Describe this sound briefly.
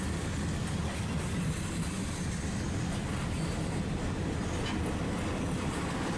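Norfolk Southern mixed freight train's cars rolling past: a steady, unbroken noise of freight-car wheels on the rails.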